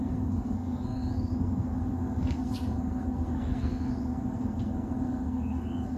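A steady low machine hum, with three short, thin rising whistles and a brief crackle about two and a half seconds in.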